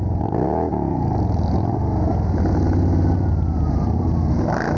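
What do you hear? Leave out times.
Motorcycle engines running in a loud, steady low rumble, the revs rising and falling again and again as the bikes ride on at low speed.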